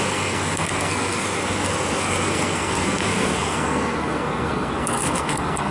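Blue painter's masking tape being peeled off a car's plasti-dipped front bumper and crumpled by hand: a steady soft hiss, with a couple of light clicks about half a second in and a few more near the end.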